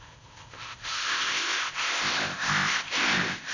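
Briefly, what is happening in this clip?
Cloth rubbing over a milk-painted wooden table top, wiping off the excess oil wax sealer.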